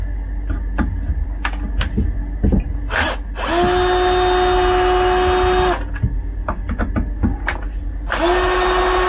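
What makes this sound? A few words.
cordless drill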